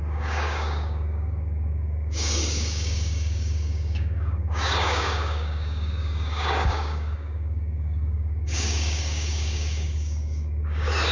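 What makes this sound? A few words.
breathing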